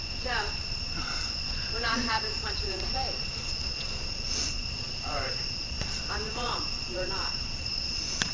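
Crickets chirring in one steady, unbroken high trill, with faint voices talking now and then and a low steady rumble underneath.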